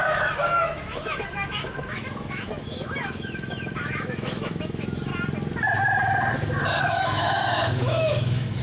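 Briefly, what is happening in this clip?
Vietnamese hybrid roosters crowing.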